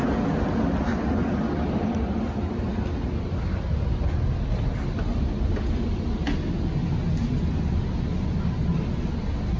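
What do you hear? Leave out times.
Diesel-hauled commuter train pulling into the station and running close past.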